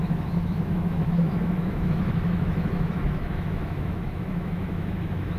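C57 180 steam locomotive running with its seven-coach train: a loud, steady rumble with a low hum.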